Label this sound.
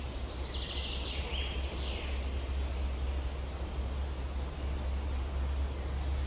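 bird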